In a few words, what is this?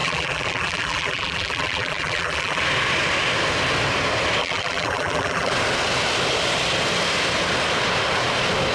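jet engine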